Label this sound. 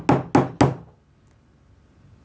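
mallet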